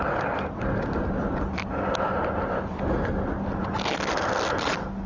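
Gloved hands handling a fabric motorcycle tank bag, with scraping and rustling while items are stowed. A longer rasp of about a second comes near the end, over a steady low hum.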